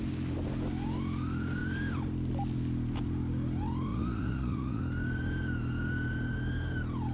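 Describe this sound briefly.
Ski-Doo Gen 5 turbocharged two-stroke snowmobile engine running at high, steady revs, wavering a few times.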